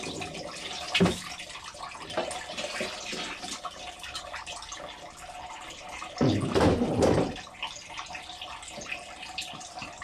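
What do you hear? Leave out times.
Grape must trickling and dripping from a wooden-slat basket wine press into its collecting tray, with a few knocks.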